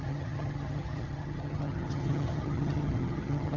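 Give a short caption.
Steady low rumble of a car being driven, heard from inside its cabin: engine and tyre noise on the road.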